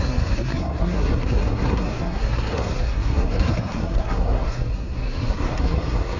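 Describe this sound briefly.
Downhill mountain bike descending a rough trail: wind rushing over the camera microphone, with constant rattling and knocking from the bike over bumps.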